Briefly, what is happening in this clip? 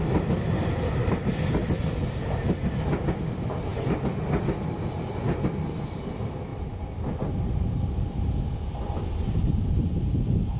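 JR Kyushu 885-series electric express train passing slowly, with its wheels clicking over rail joints above a low rumble.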